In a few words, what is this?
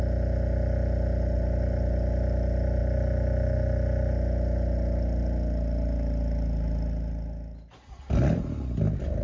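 car exhaust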